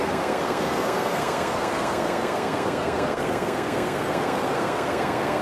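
Steady, even rushing noise with no gull calls, holding at one level throughout.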